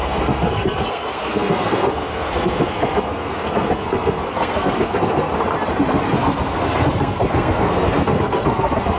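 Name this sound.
passing train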